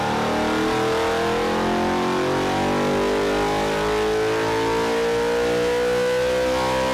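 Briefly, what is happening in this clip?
BMW M3's V8 on a chassis dyno making a full-throttle pull: it runs at low steady revs.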